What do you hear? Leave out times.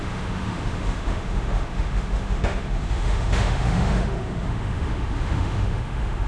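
Motorboat engine idling steadily.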